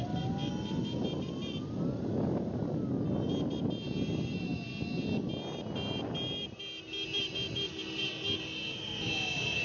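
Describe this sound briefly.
Celebratory car-horn honking in heavy street traffic: many horns sounding together over engine noise, with shouting voices.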